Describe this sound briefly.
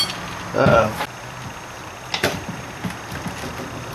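Light metallic clicks and clinks from the valve body being worked loose from the 42RH/A500 transmission case.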